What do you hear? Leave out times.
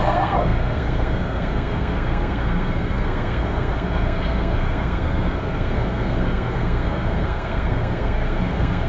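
Steady low rumbling background noise.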